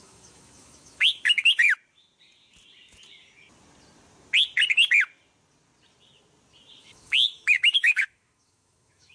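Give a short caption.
Red-whiskered bulbul singing.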